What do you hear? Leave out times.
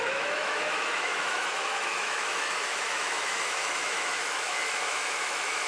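Fairchild J44 turbojet starting up.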